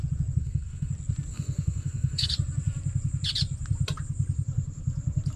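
A continuous low, fluttering rumble, with two short high-pitched chirps about two and a half and three and a half seconds in.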